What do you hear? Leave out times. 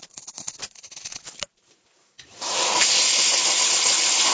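Irregular scratching, rasping and clicking of a cleaning tool working an AirPod's metal speaker mesh.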